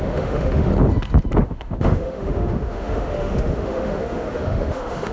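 Wind buffeting the microphone: a loud, steady low rumble, with a couple of sharp knocks about one and a half seconds in.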